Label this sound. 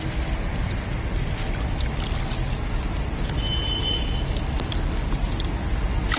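rooster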